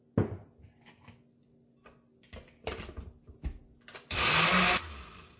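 Countertop blender running in one short, loud spell about four seconds in, puréeing chopped onion, tomato, pepper, garlic and cilantro with a little water for a refrito. Before it come a sharp knock and a few smaller knocks as a glass and the blender's plastic lid are handled on the counter.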